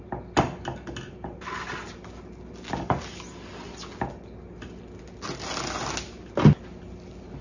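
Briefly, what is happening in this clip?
Kitchen handling noises: a stainless steel mesh colander and a plate being set down and moved on the counter, with a few sharp knocks.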